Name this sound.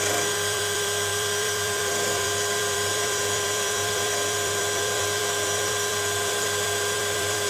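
metal lathe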